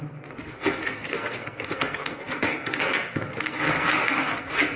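Cardboard headphone box being unboxed: the inner box slides out of its sleeve, then the clear plastic packaging tray around the headphones rustles and crinkles, with scattered small handling clicks and taps.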